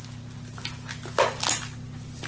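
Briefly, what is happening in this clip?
A gray wolf pup and a border collie pup mouthing a plush toy: faint chewing and scuffling.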